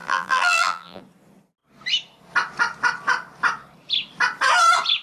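Hen cackling: a run of short clucks ending in a longer drawn-out call, twice over.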